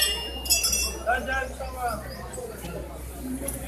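Hanging brass temple bells struck, ringing and fading away, with a second lighter strike under a second in.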